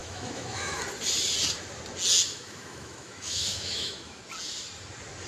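House sparrows feeding and flitting about: four short, hissy bursts of sound from the small birds, the loudest about two seconds in.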